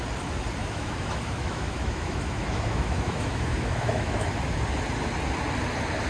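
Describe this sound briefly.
City street ambience: a steady low rumble of road traffic.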